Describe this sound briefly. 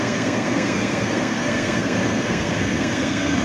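Jet engines of Boeing 777 airliners moving on the ground close by.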